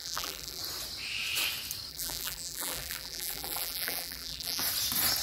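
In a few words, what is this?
footsteps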